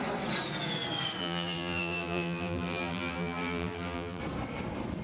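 A-10C Thunderbolt II's twin TF34 turbofan engines as the jet flies past: a high whine that falls in pitch over a few seconds, above a steady jet rumble.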